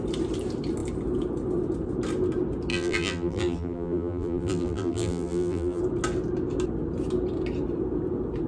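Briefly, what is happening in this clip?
Pot of soup bubbling steadily on the stove, with scattered light clicks and plops as a metal spoon scoops olives from tin cans and drops them into the pot.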